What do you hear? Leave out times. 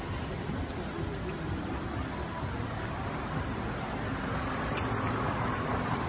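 Steady road traffic noise.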